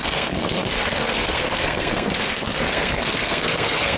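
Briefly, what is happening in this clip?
A long string of firecrackers bursting on the road.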